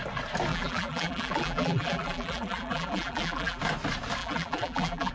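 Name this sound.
whisk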